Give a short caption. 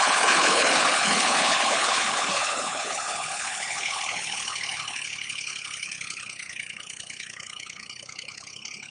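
Tractor engine running under load while it drags a rotary tiller through a flooded, muddy paddy.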